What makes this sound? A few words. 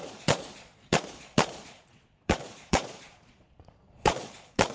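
pistol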